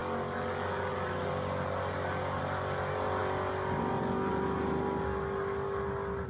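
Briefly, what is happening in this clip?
1979 twin-turbo Fox-body Mustang launching down a drag strip without boost, with the car in the other lane running alongside.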